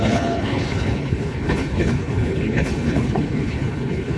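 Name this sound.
passenger train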